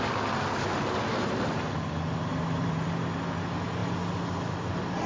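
Tractor-trailer diesel engine running as the rig drives off, a steady drone that slowly fades. Near the end a short, loud rush of noise, then the sound cuts off.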